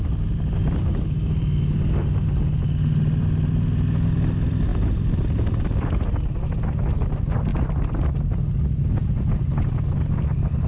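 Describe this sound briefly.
Motorcycle engine running under way.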